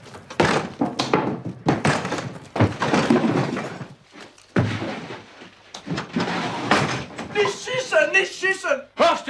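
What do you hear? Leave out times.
A series of thuds, knocks and clattering impacts.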